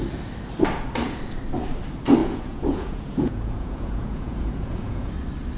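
A quick run of knocks and clatters from painting tools being handled on a wooden desk, about a second in and lasting a couple of seconds, as one brush is put down and another picked up.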